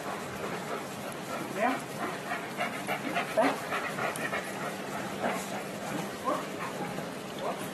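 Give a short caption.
A German Shepherd panting faintly as it trots at heel, with a few light clicks and small sounds mixed in.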